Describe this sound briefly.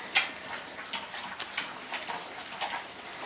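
A litter of puppies eating together from a shared metal feeding pan: irregular small clicks and crunches of chewing kibble and of food and teeth against the pan.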